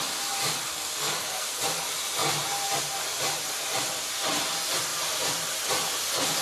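Victorian Railways steam locomotive working a train, its exhaust chuffing about twice a second over a steady hiss of steam, growing a little louder as it approaches.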